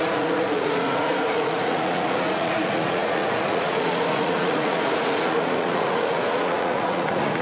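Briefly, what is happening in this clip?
Several demolition-derby cars' engines revving hard at once, pitches rising and falling and overlapping, as the cars spin their wheels and ram one another.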